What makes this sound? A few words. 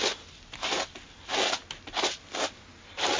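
hairbrush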